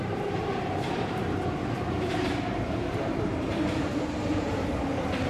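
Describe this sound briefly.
Métro train coming into the station: a steady rolling rumble with a whine that slowly falls in pitch as it slows.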